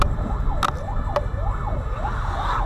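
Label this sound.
siren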